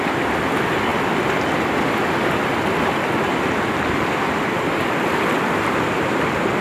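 Fast-flowing river water rushing through rapids: a steady, even rush with no let-up.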